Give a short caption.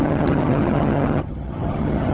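Steady rushing outdoor noise, broken by a few sudden short drops where the recording cuts.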